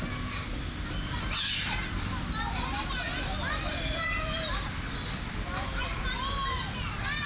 東山街孔廟廣場, Hsinchu City - Childrens play area
Childrens play area, in the park, traffic sound, Binaural recordings, Sony PCM D100+ Soundman OKM II